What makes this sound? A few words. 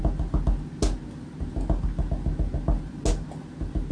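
rubber stamp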